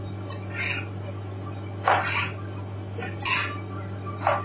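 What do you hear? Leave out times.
Chef's knife chopping celery on a cutting board.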